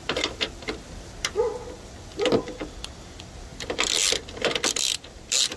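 Hand ratchet with a 10 mm socket clicking in short, irregular runs as it is swung back and forth to tighten the screw on a car battery's hold-down bracket, with longer, louder runs of clicks from about three and a half seconds in.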